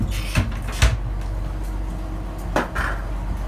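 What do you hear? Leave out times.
Dishes and cutlery clinking and cupboard doors knocking in a galley.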